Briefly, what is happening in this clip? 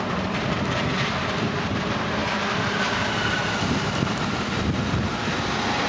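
A San Francisco cable car passing close, clattering and rattling on its rails over a steady hum.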